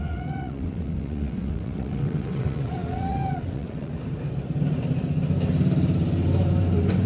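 Two short coo calls a few seconds apart, each a clear tone that rises and then falls, of the kind a rhesus macaque makes, over a steady low hum that grows louder about four and a half seconds in.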